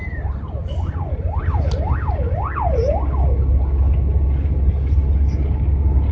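An emergency vehicle's siren: one rising wail, then a fast up-and-down warble of about two sweeps a second that stops about three seconds in. Under it, a steady low engine and road drone heard from inside the van's cab.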